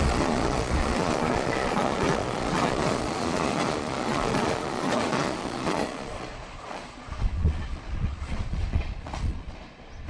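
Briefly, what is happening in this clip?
EF210 electric locomotive and its freight train passing through a station at high speed.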